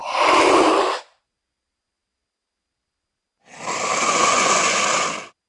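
Cougar hissing twice: a short breathy hiss just after the start, then a longer one about three and a half seconds in.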